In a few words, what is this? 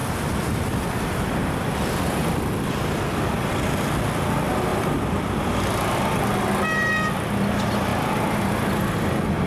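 train horn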